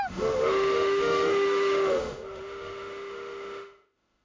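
Steam locomotive whistle blowing one long blast over a hiss of steam, several notes sounding together. It is loud for about two seconds, drops to a softer tail, then cuts off near the end.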